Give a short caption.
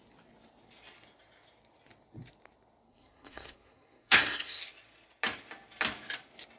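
Walking sounds and rustling as the phone is carried along a garden path: a few short, sharp noises.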